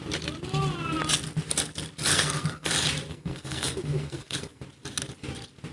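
Dry teak leaf litter crackling and crunching irregularly as a hand rakes and scrapes through it on the forest floor.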